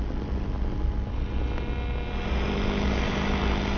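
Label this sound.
drone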